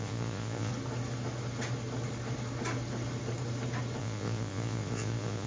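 Old top-loading washing machine running an empty rinse cycle: a steady motor hum under water churning in the tub, with a few faint clicks.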